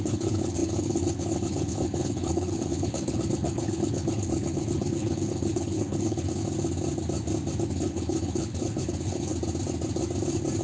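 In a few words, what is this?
tractor engine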